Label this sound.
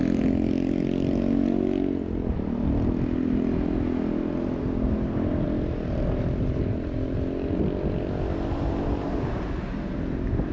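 engine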